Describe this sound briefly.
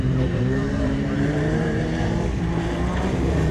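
Folkrace cars racing on a gravel track, their engines revving hard, the pitch climbing and dropping several times as they accelerate and lift off.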